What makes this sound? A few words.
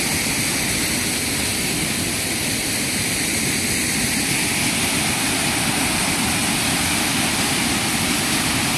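waterfall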